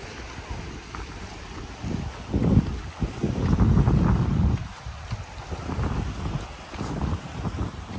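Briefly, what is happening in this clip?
Wind buffeting the microphone in irregular gusts.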